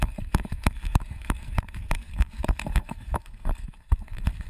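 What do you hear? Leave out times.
Dog running flat out with a harness-mounted camera: a fast, rhythmic run of thumps from its strides jolting the camera, over a low rumble.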